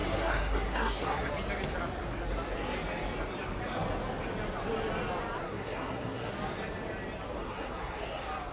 Ascolto il tuo cuore, città. I listen to your heart, city. Chapter LXXXV - Round Midnight on the road again in the time of COVID19: soundscape.
"Round Midnight on the road again in the time of COVID19": soundscape.
Chapter CLXXV of Ascolto il tuo cuore, città. I listen to your heart, city
Friday, June 10th, 2021. The third night of new disposition for curfew at midnight in the movida district of San Salvario, Turin. More than one year and two months after emergency disposition due to the epidemic of COVID19.
Start at 11:48 p.m. end at 00:18 a.m. duration of recording 30’22”
The entire path is associated with a synchronized GPS track recorded in the (kmz, kml, gpx) files downloadable here:
Piemonte, Italia